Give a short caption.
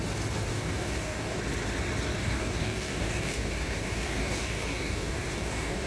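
A steady, unbroken low engine rumble.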